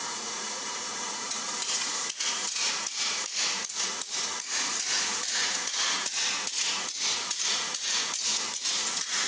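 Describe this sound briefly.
A steady hum with a few faint clicks while a steel plate is bent by hand over an anvil horn.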